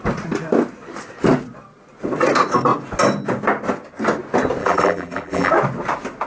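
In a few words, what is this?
cockpit handling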